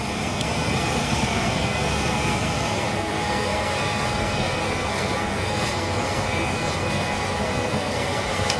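Steady rushing of forced air and fire in a coal-fired bucket forge, with a faint steady whine over it from the air blower. It swells slightly about half a second in and then holds even.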